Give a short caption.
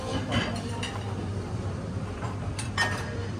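Scattered light clinks and taps, like dishes and cutlery, over a steady low hum.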